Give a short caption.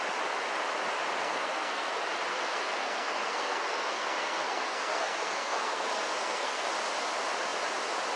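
Pacific Ocean surf breaking on a sandy beach.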